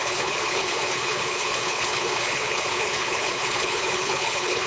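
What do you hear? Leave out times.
KitchenAid stand mixers running steadily, their motors giving a constant high whine over the churn of beaters creaming butter in metal bowls.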